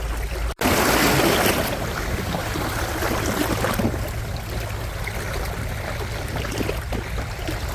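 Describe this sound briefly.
Small sea waves washing and lapping against shore rocks.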